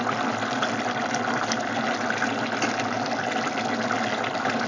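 Potato curry simmering in an open aluminium pressure cooker: a steady bubbling hiss, with light scrapes and clicks of a perforated metal ladle stirring it.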